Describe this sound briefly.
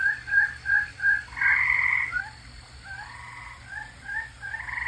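A chorus of tree frogs calling, incredibly loud.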